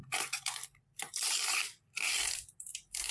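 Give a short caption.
Clear plastic blister packaging crinkling and being peeled and torn away from its card backing, in a series of irregular rustling bursts with short pauses.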